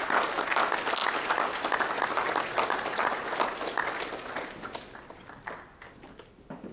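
Audience applauding, the claps thinning and dying away about five seconds in, with a few stray claps after.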